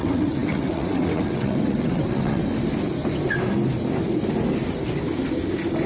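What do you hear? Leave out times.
Small steam tank locomotive and its van rolling slowly past at close range: a steady rumble of wheels on the rails with scattered clicks, over a continuous hiss of steam from the engine.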